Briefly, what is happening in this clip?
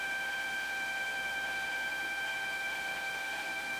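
Motor load-test rig running at full speed under heavy load, the drive near its 60-amp full-load current: a steady whine over an even hum of machinery, with no change in pitch.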